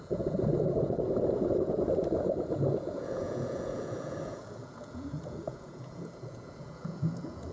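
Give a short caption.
Scuba diver's regulator underwater.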